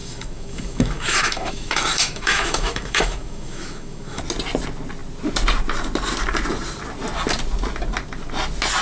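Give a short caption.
Hands handling a coiled keyboard cable on a desk mat: scraping and rustling with several sharp clicks.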